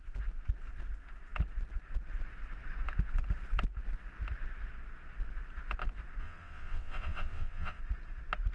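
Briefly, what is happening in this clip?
Bicycle ridden fast along a bumpy dirt trail, heard from a helmet-mounted camera: steady wind buffeting on the microphone, tyre noise on dirt, and many small rattles and knocks as the bike goes over bumps.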